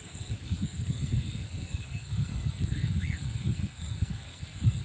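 Wind buffeting the microphone in gusts, over a steady high-pitched insect drone. Two short bird chirps sound about three seconds in.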